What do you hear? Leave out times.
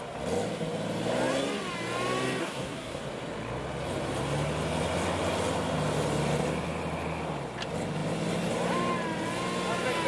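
Jeep Cherokee XJ engine revving under heavy load as the truck forces its way through deep snow, its pitch climbing and falling several times.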